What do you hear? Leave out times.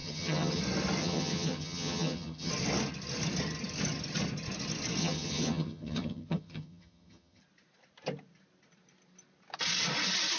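1986 Chevy K5 Blazer's 350 small-block V8 with headers and Flowmaster exhaust, cold and running rough on bad ethanol gas through a plugged-up Quadrajet carburetor.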